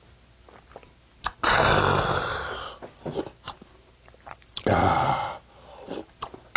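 A man downs a shot of soju and lets out a loud breathy exhale about one and a half seconds in. He then slurps hot soup broth from a spoon, with a second breathy burst later and near the end, chewing, and faint clicks of the spoon against the metal pot in between.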